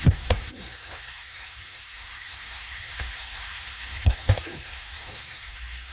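Two pairs of sharp thumps about four seconds apart, each pair a quarter-second apart, from a football being struck and caught during goalkeeper drills.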